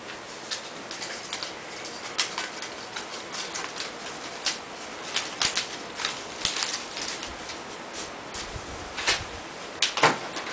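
Thin cedar strips clicking and knocking against the pegs and the loft board as they are laid in and bent around the pegs by gloved hands. Scattered taps that grow denser and louder near the end, over a faint steady hiss.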